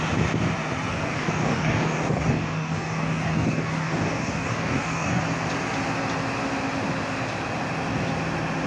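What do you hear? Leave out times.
Heavy lorries' diesel engines running at low, steady revs as they drive slowly through floodwater covering the road, over a steady hiss.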